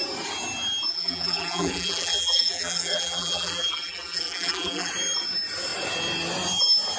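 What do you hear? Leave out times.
Automatic hot-melt wrap-around labeling machine running, with bottles clattering through its star wheel and conveyor.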